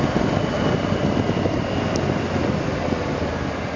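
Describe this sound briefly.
BMW R1200GS Adventure's boxer-twin engine running on the move, mixed with wind and road noise.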